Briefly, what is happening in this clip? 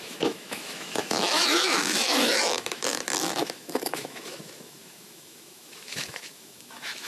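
Zipper on a fabric AlphaSmart Pro carrying case being pulled open.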